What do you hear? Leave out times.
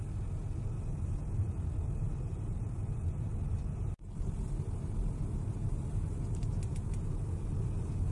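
Steady low road rumble of a car driving, heard from inside the cabin: engine and tyres on the road, broken by a few abrupt cuts where the clips change.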